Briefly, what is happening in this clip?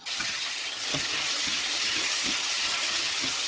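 Red and yellow bell pepper strips sizzling as they fry in oil in a pan, turned by a spatula and tongs, with occasional knocks of the utensils on the pan.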